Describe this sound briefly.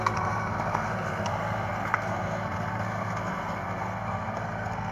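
Fiat 640 tractor's diesel engine running steadily under load while it pulls a rotavator through the soil, growing gradually fainter as the tractor moves away.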